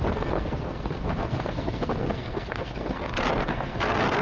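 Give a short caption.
Wind buffeting the microphone in a steady low rumble.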